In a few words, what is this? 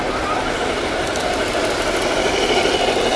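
model train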